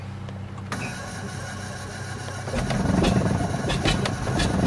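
Cessna 310Q's left engine, a Continental IO-470 six-cylinder, being cranked from the cockpit: the starter engages about a second in, and from near the three-second mark the propeller turns over with an uneven, pulsing rumble as the engine fires raggedly but does not catch and run.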